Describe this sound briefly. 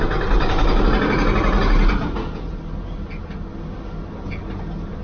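Hydraulic excavator working under load, heard from inside its cab.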